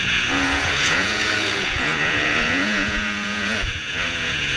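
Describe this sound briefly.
A KTM 250 dirt bike's engine revving hard and dropping back again and again through the gears as it is ridden around a motocross track, heard from the rider's helmet camera with a steady wind rush.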